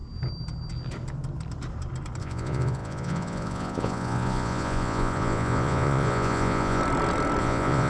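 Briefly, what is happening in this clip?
Lyric Cycles e-bike's electric motor whining as the bike pulls away from a near stop.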